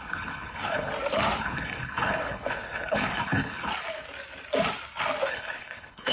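Candle-heated wine bottle held in ice water, its glass cracking along the scored line from the sudden cold: a handful of sharp, irregular cracks over several seconds, the loudest near the end.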